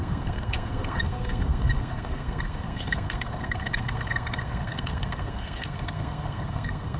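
A battery-powered spinning-wing dove decoy running, a faint steady whir with light irregular ticks, over a low wind rumble on the microphone.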